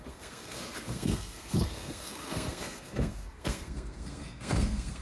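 Rustling and a few short knocks as a sleeping bag and foam sleeping pad are spread out and gear is shifted on the floor of a steel bin. There are about five separate bumps, the last near the end the loudest.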